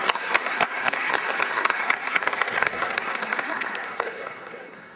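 Audience applauding, a dense patter of many hands clapping that tails off near the end.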